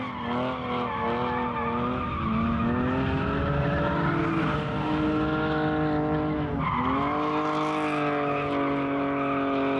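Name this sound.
drift car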